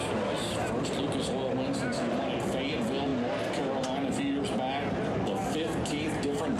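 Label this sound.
race car engines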